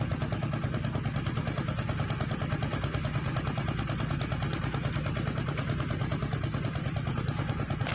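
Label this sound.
engine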